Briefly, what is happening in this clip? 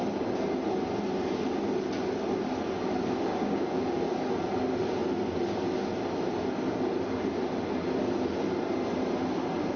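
Continuous-conveyor microwave drying machine running: a steady, even drone with a thin high whine above it.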